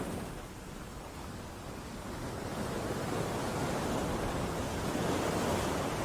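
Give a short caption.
Sea waves breaking and washing against rocks.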